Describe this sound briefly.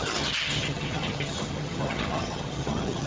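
Break-off shot in English eight-ball pool.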